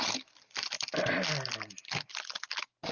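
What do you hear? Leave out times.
Foil trading-card pack wrappers crinkling and rustling as a handful of packs is gathered and lifted out of a cardboard box.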